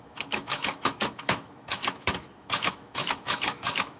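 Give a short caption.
Keys of a 1960 Royal Royalite manual portable typewriter, freshly cleaned and serviced, typing a line: quick runs of sharp clacks as the typebars strike, with a few short pauses between runs.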